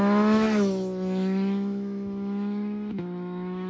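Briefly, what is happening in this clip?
Yamaha MT-09 SP's three-cylinder engine through a SPARK exhaust with no dB killer, passing by at high revs.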